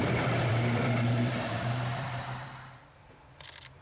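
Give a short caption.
Tatra T4D tram approaching and passing close by.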